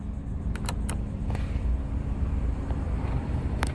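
A few light clicks and taps from a hand working plastic cargo-area trim and its button, over a steady low rumble.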